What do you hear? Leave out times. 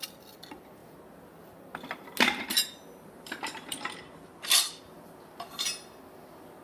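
Steel hand tools and tongs clinking against the anvil as they are picked up and set down: about seven sharp metallic clinks at uneven intervals.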